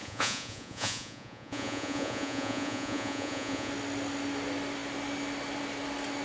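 TIG welding arc on a stainless-steel exhaust pipe: a steady hiss with a steady hum under it, cutting in suddenly about one and a half seconds in.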